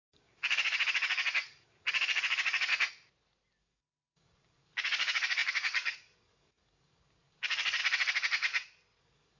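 Magpie chattering: five harsh rattling calls, each about a second of rapid notes at roughly ten a second.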